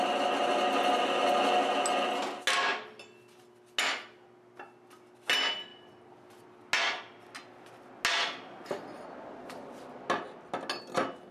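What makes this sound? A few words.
drill press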